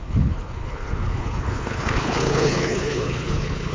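A motor vehicle engine running, with its sound swelling about two seconds in and then easing off.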